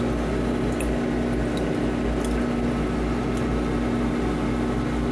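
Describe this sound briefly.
Reef aquarium's pumps humming steadily under a continuous sound of circulating water bubbling and trickling, with a few faint ticks.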